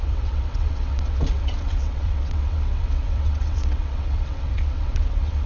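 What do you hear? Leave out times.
Steady low rumble in the background, with a few faint clicks scattered through it.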